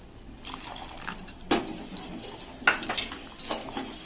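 A steel spoon scrapes custard mix out of a small steel bowl and stirs it into hot milk in a steel saucepan. About four sharp clinks of spoon on metal ring out, the loudest a little under two seconds in.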